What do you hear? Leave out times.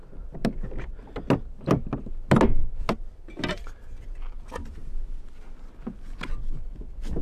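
Hard plastic Pelican cargo case on a roof rack being unlatched, opened, rummaged in and shut: a run of sharp clicks and knocks from the latches, lid and gear inside.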